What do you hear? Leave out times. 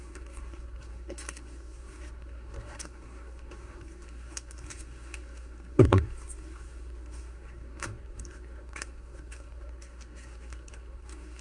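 Trading cards and a clear plastic card sleeve being handled: soft rustles, small clicks and crinkles of card and plastic.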